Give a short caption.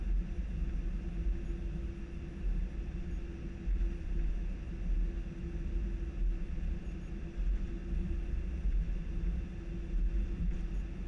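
Steady low rumble in the cockpit of an Airbus A319 rolling along the runway after touchdown: the wheels on the runway and the engines, with a constant hum underneath.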